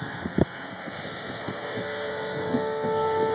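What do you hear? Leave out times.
Align T-Rex 500 electric RC helicopter in flight.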